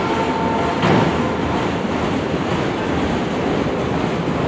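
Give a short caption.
Freight train cars rolling past on the rails.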